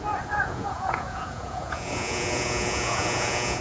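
A steady, high buzz made of many even tones starts about halfway through and cuts off near the end. Before it there are only faint, scattered distant sounds.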